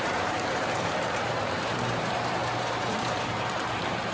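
Model train running on its track around the base of a Christmas tree, a steady hissing rumble, with a low bump at the very end.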